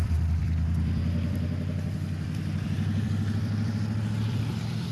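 Pickup truck engine and exhaust running steadily at low revs, a deep even drone with a fast, fine pulse.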